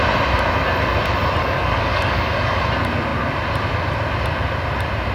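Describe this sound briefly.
Union Pacific freight train's cars rolling past at speed, a loud, steady rumble and clatter of steel wheels on the rails.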